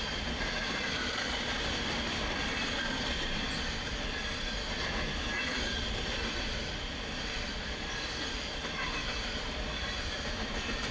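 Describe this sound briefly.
Freight train of covered hopper cars rolling past close to the track, steel wheels clattering over the rails.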